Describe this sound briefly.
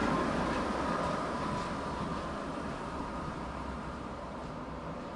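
Tram running on its rails: a steady rolling rumble with a faint steady whine that gradually grows quieter.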